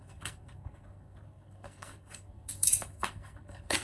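Scissors snipping and scraping as a cardboard box is cut open, a series of irregular sharp snips with cardboard rustling, the loudest about three seconds in.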